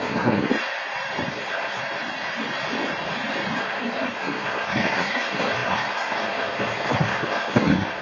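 Freight train cars rolling past, heard through a security camera's microphone: a steady rushing rail noise with frequent irregular low knocks from the wheels.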